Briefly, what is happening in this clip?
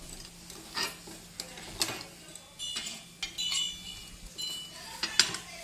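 Steel parts of a homemade bench drill clinking and knocking against each other and the steel workbench as they are handled and fitted together by hand.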